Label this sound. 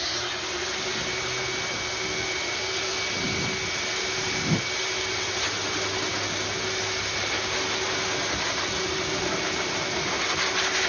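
livestock blower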